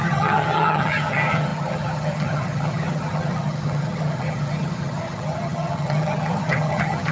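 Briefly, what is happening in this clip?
Field-level sound of a soccer match in play: players' distant shouts and calls over a steady low background rumble.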